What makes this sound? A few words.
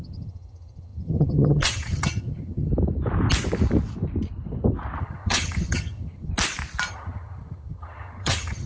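rifle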